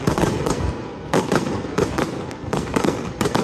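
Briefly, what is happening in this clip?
Aerial fireworks display.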